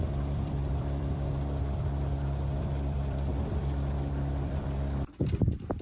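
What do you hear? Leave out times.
Outboard motor of a small aluminium fishing boat running steadily while trolling with rods out.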